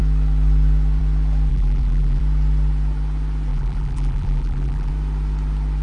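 Steady low hum that holds level without a break, with no other distinct sound over it.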